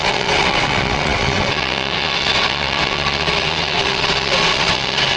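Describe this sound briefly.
Twin jet engines of an Airbus A320-family airliner running at low taxi power as it moves along the runway.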